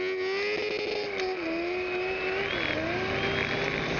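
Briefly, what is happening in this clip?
High-revving engines and sliding tyres of a motorcycle-versus-car drift: the stretched 2005 Kawasaki ZX10 sportbike's inline-four and the Corvette LS1 V8 in an RX7, revving up and down as they drift.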